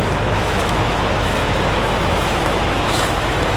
Maribor, Drava, near power station - walk along little canyon
below the street, alongside river Drava, i found a hidden narrow canyon, quite difficult to get here. the water of a little creek runs down in cascades. hum of the river power station.
(SD702, AT BP4025)